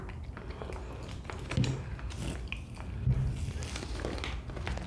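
Chewy green grape jelly being chewed close to the microphone, with small wet clicking mouth sounds. Two louder knocks stand out, just under two seconds in and again about a second and a half later.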